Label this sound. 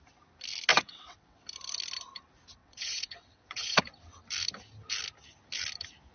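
ratchet wrench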